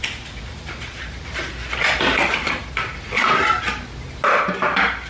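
Thin abrasive cutting wheels being slid out of a cardboard sleeve and handled: cardboard rustling and scraping with a few sharp clacks of the discs, the sharpest about four seconds in.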